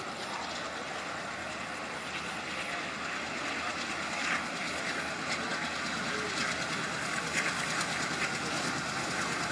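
WDP3A diesel locomotive hauling a passenger train, running under power as it approaches and growing steadily louder, with wheels clicking over rail joints from about halfway in.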